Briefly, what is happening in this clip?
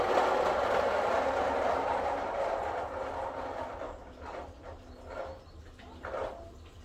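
Gasoline pouring from a plastic gas can into a Farmall A tractor's fuel tank.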